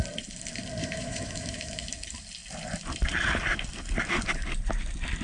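Underwater water noise: a low rushing and churning of water around the camera, with scattered small clicks and a brief hiss about three seconds in. The sound cuts off abruptly just before the end.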